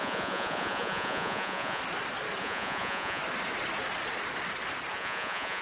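Studio audience laughing and applauding, a steady dense wash of clapping.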